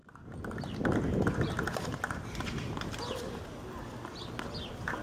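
Several sharp, irregularly spaced knocks of a tennis ball on a hard court over steady outdoor court ambience, after a brief dropout near the start.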